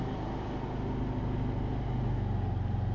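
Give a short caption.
Car engine and tyre noise as the car drives slowly along a narrow paved road, with a steady low engine hum.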